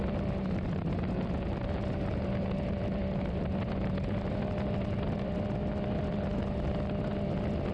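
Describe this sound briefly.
Can-Am Maverick X3 Turbo RR side-by-side's turbocharged three-cylinder engine, fitted with an HMF single exhaust, running hard at speed.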